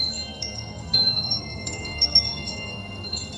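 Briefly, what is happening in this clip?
Wind chimes tinkling.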